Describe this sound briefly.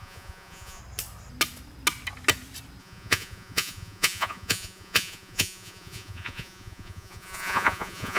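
A knife blade chopping into an upright bamboo tube on a wooden stump, splitting it.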